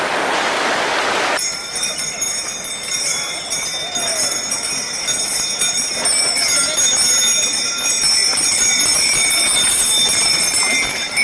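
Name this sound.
sleigh bells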